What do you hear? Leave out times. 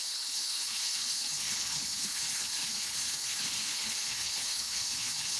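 Compressed air hissing steadily and without a break.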